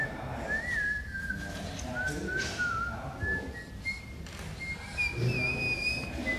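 A person whistling a slow tune: a string of held notes with short slides up and down between them.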